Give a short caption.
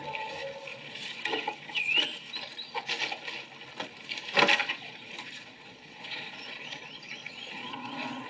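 Film soundtrack of outdoor camp ambience, heard through a TV speaker: a bird calling in short rising chirps, several in quick succession, among scattered knocks.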